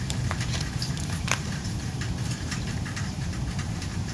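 Small clicks and taps as a phone in a soft black case is handled, with one sharper click about one and a half seconds in, over a faint steady low hum.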